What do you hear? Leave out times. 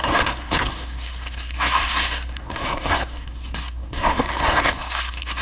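Bubble wrap and plastic candy wrappers crinkling and rustling in irregular bursts as they are handled.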